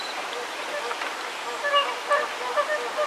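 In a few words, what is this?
goose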